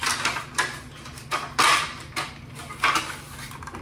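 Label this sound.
toy car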